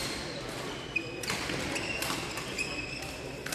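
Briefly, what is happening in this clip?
Badminton rackets striking a shuttlecock in doubles rallies: sharp clicks at irregular intervals. Short high squeaks come from court shoes on the sports floor, under voices echoing in the hall.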